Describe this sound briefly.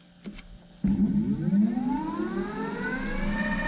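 Teamgee H5 electric skateboard's newly replaced hub motor spinning the wheel freely under remote throttle.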